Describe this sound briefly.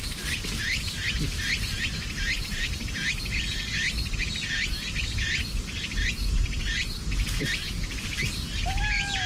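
Outdoor ambience.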